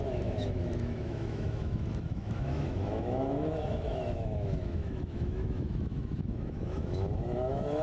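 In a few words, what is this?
motorcycle engine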